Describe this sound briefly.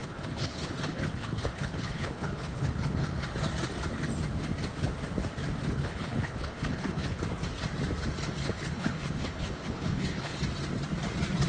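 A passenger train running: wheels clicking over the rail joints under the coach, with the WDP3A diesel locomotive's engine chugging up ahead.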